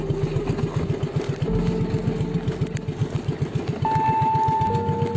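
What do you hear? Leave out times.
A small boat's engine running steadily with a fast, even pulsing beat, its pitch shifting slightly a few times.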